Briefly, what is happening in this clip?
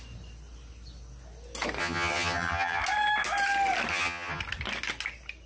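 Repeated clattering and knocking, like hard shells or utensils against a pot.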